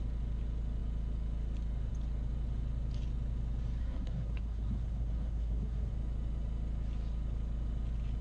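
A steady low drone that does not change, with a few faint light taps of a fork and knife on a paper plate.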